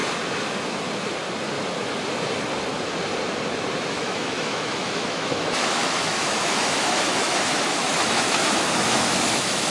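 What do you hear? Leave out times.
Ocean surf breaking and washing in, a steady rushing noise.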